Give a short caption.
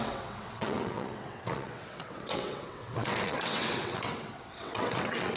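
Metal hand tool prying and knocking at a fuel-line fitting on a truck's fuel tank: a dozen or so irregular knocks and scrapes, some in quick clusters.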